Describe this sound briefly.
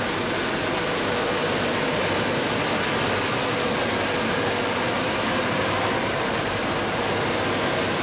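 Coil car mat production line machinery running: a steady, unchanging din of motors and blower fans with a constant high whine.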